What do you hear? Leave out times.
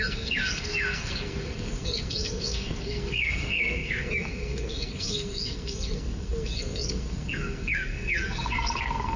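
Small birds chirping and singing throughout, in quick runs of short, falling notes, over a faint steady background of outdoor ambience.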